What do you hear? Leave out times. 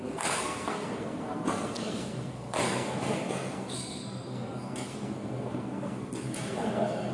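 Badminton rackets striking a shuttlecock during a doubles rally: about ten sharp smacks at uneven intervals.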